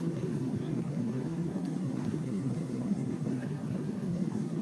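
Steady low cabin noise of a jet airliner in flight: engines and rushing air heard from inside the cabin at a seat over the wing.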